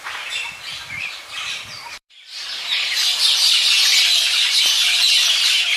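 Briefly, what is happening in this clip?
Wild birds calling and chirping, heard in several separate stretches that cut off abruptly and restart.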